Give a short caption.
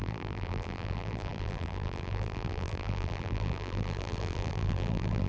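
Wind buffeting the microphone: a low, uneven rumble that slowly grows louder.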